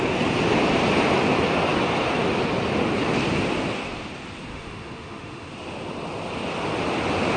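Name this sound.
ocean waves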